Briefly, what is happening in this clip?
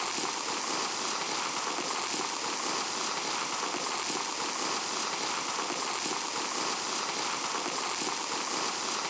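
Fine sand pouring in a steady, even hiss that never breaks or changes.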